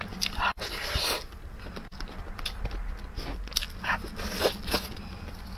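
Close-miked chewing and wet mouth sounds from eating braised pork knuckle, mixed with soft tearing and handling sounds as gloved hands pull the meat apart. The sounds come irregularly, with a denser stretch about half a second in and another cluster past the middle.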